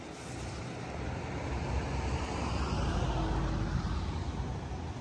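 A passing vehicle: its noise swells to a peak about three to four seconds in and then fades.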